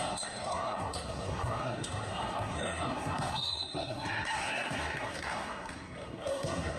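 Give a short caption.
Volleyball being struck and bounced in a gymnasium, sharp smacks scattered through a rally, with players shouting and calling out among the hits and the sound echoing in the hall.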